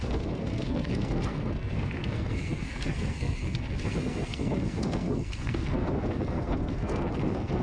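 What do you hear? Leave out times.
Wind buffeting a mountain biker's action-camera microphone during a descent on a dirt trail, mixed with the rumble of tyres on dirt and the rattle of the bike, plus scattered small knocks.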